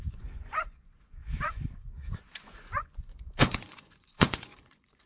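A dog giving four short, wavering whines or yelps, over scuffling and movement noise. Two sharp cracks, the loudest sounds, follow in the second half, less than a second apart.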